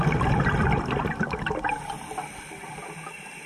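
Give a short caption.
Scuba diver breathing through a regulator underwater.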